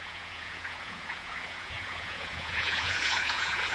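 Steady rushing splash of a pond fountain spraying water from the middle of the pond, growing louder and brighter about three seconds in.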